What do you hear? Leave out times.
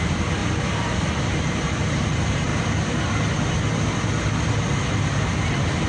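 Rotogravure printing line running: a steady mechanical hum with a low, even drone and no breaks.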